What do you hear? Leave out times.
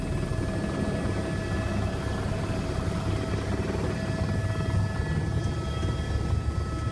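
Airbus AS350 Écureuil helicopter's single turbine and rotor running steadily, heard from inside the cabin: a dense low rumble with a steady high turbine whine over it.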